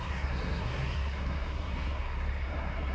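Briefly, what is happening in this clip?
Narrow-gauge DIEMA diesel locomotive and its carriages running on the rails, the engine rumble and wheel noise growing steadily louder as the train approaches.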